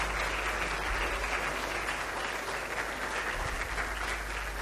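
Audience in a lecture hall applauding steadily, a mass of hand claps.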